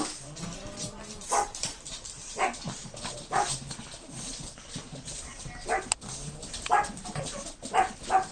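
Pug puppies barking and yipping in short, scattered barks during rough play, about eight in all.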